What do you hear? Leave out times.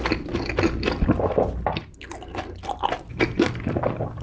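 Close-miked crunching and chewing of a deep-fried Korean corn dog with a crisp breadcrumb-and-sugar crust under cheddar cheese sauce: rapid crisp crunches that keep going.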